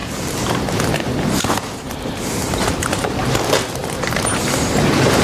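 Bolt cutters snipping the wires that bind a clothing bale: a few sharp metallic snaps a couple of seconds apart, over handling noise.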